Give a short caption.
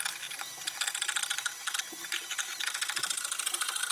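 Scissors cutting through fabric: rapid runs of crisp snips with brief pauses between them.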